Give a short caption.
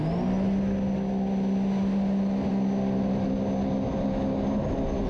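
Sea-Doo personal watercraft engine running hard at high, steady revs. The pitch drops sharply and climbs straight back several times: short lifts and reapplications of the throttle.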